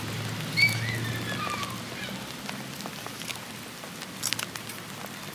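Hand secateurs snipping through old clematis stems at soil level, a few sharp clicks with the loudest about a second in. A short falling chirp comes just after the first snip.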